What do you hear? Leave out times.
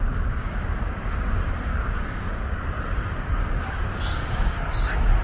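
Outdoor ambience: a steady low rumble under a faint, even murmur.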